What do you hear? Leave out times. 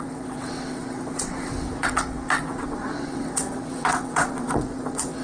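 Small screws being turned by hand into a motherboard's cooling block: scattered, irregular light clicks and taps of fingers and screws on the plate, over a faint steady hum.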